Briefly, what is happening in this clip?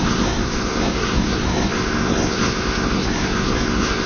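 Saltwater aquarium's water circulation: a steady pump hum under running, trickling water, unchanging throughout.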